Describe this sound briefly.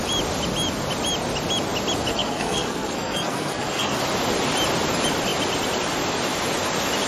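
Steady rushing water.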